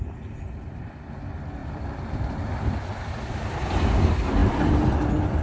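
Heavy goods truck passing close by on the road. Its engine and tyre noise builds to a peak about three and a half to four and a half seconds in, then fades as it moves away.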